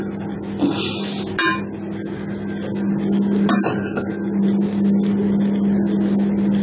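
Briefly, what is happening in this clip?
A perforated spatula stirring fried rice in a stainless steel pan: soft scraping.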